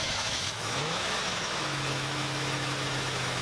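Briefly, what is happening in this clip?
Small-block Chevrolet V8 in a C10 pickup cranked and brought to life on fuel drawn by its mechanical fuel pump from a gas can serving as a temporary tank.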